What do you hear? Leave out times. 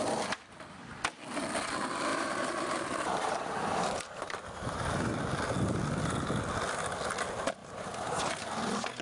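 Skateboard wheels rolling on concrete with a steady rumble, broken by many sharp clacks and knocks of the board popping and landing.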